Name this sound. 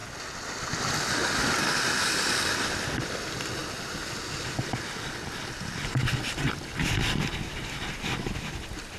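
waves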